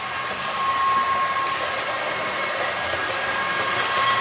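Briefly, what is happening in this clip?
A train of tank wagons running on the rails.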